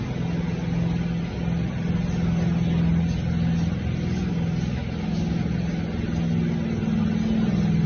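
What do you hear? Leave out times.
A low engine rumble with a wavering hum, slowly swelling and fading in loudness.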